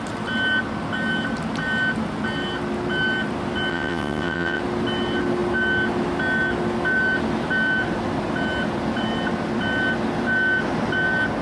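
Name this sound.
skidder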